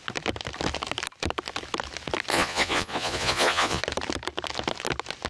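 Rain falling, with many individual drops tapping sharply and irregularly on a surface close by.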